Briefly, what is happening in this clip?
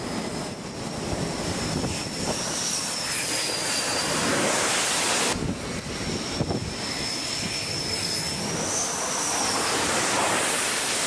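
Jet engines throughout: a loud, steady low rumble of jets in flight.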